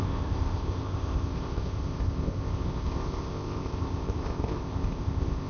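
Motorcycle on the move, its engine running under a heavy, low wind rumble on the microphone that grows a little louder about two seconds in.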